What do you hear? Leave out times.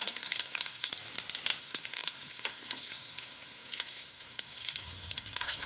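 Whole spices (fenugreek, cumin, mustard, fennel and nigella seeds) sizzling and crackling in hot mustard oil in a pan, a tempering.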